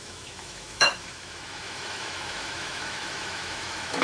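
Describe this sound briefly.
Spinach-and-gram-flour batter dropping through a perforated slotted spoon into hot oil and sizzling as palak boondi fry.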